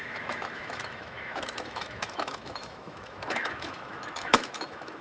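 Eased headsails on a square-rigged sailing ship flapping in the wind, with the rigging rattling: a steady rush of wind broken by many irregular small snaps and one louder crack about four and a half seconds in. The sails are luffing because their sheets have been eased so the bow can turn upwind during a tack.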